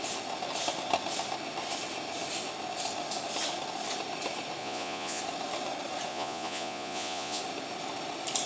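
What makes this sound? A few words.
dog brush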